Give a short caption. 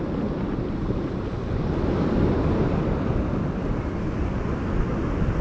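Wind buffeting the microphone over the wash of sea waves on the shore.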